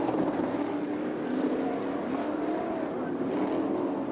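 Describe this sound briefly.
Several winged sprint cars' V8 engines racing on a dirt oval, their overlapping engine notes rising and falling in pitch as the cars go by.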